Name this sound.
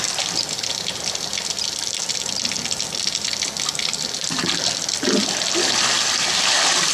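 running water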